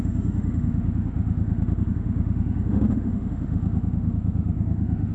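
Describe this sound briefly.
Triumph Scrambler 1200 XC's 1200 cc parallel-twin engine running at low throttle in slow traffic.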